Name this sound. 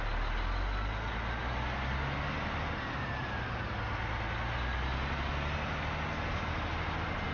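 truck engine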